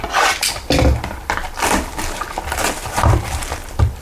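Plastic shrink-wrap being slit with a box cutter and torn off a small cardboard trading-card box: a run of short crinkling, tearing scrapes, with one louder thud about three seconds in.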